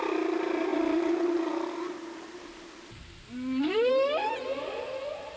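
Humpback whale calls: a long low moan that slowly falls and fades, then, about three seconds in, a rising upsweep call lasting about a second.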